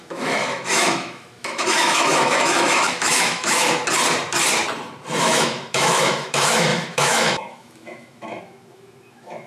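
Hand file rasping across the steel legs of a forged divider clamped in a vise, cutting the bevels: a steady run of push strokes about two a second. The filing stops about seven and a half seconds in, leaving only faint handling sounds.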